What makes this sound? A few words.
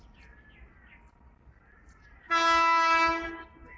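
train horn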